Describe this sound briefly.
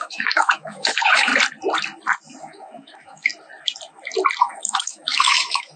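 Lake water sloshing and splashing in irregular bursts as a large carp is released back into the water.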